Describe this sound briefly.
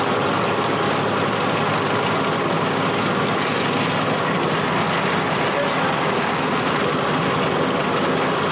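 A centrifugal olive oil separator humming.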